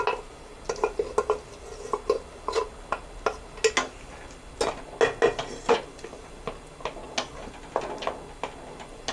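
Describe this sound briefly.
A wooden spatula knocking and scraping against a metal kadai as boiled dal and taro are poured in and stirred.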